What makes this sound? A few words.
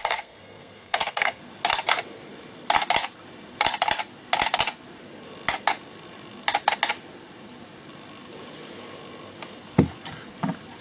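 clicks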